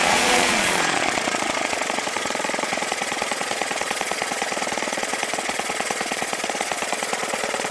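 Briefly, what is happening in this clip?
OS FS-95V four-stroke glow engine swinging a 14x6 propeller: idling steadily.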